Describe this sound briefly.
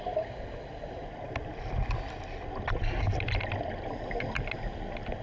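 Scuba breathing heard underwater.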